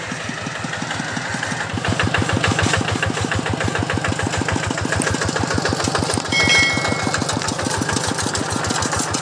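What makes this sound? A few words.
diesel engine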